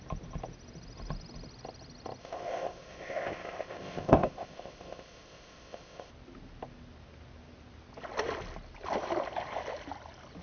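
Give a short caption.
Handling sounds of fishing from a plastic kayak: a fishing reel being cranked in short stretches, with rustling and several sharp knocks on the kayak.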